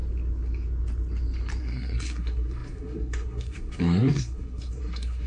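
Close chewing and biting of a mouthful of salmon sushi with roe, with scattered small clicks of wooden chopsticks against the plastic soy-sauce tray. A short hum of the voice comes about halfway through.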